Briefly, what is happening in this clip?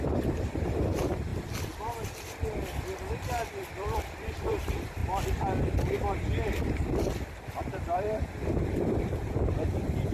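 Wind buffeting the microphone outdoors: a continuous, gusting low rumble, with faint voices and small pitched sounds in the background.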